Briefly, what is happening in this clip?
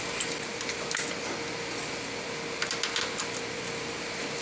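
Timing chains and sprockets of a Dodge 4.7 L engine clinking and rattling as they are worked off the engine by hand, in scattered metallic clicks with short rattling clusters.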